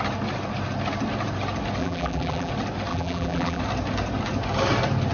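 Water poured in a steady stream from a kettle into a plastic bowl of thin flour-and-water mixture that is being whisked, with a brief louder swell about four and a half seconds in. A steady low machine hum runs underneath.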